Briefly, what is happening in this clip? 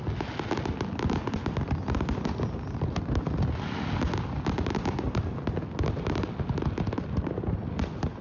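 Large aerial fireworks display at its height: a dense, unbroken barrage of overlapping bangs.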